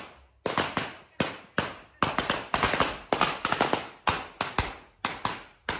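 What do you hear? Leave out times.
Firecrackers going off in rapid strings of sharp bangs.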